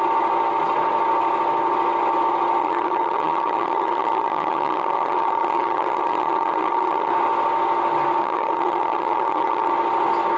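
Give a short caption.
Home-movie film projector running: a steady mechanical whir with two constant humming tones, unchanging throughout.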